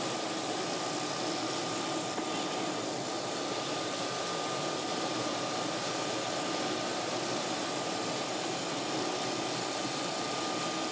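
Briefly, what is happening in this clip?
MD 500-series helicopter running on the ground, its turboshaft engine giving a steady high whine over the even rush of the turning rotor.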